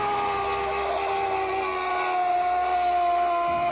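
A man's long, held yell on one steady pitch, sinking slightly as it goes.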